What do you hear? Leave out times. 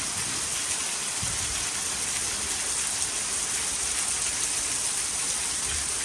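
Heavy rain falling steadily, with rainwater pouring off the edge of a porch roof onto the grass. A few soft low thumps come now and then.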